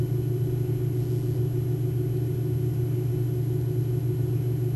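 A steady low hum with a faint high whine above it, unchanging throughout, with no handling clicks or tool sounds standing out.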